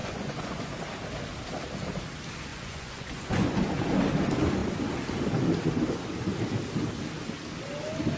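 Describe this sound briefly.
Thunderstorm.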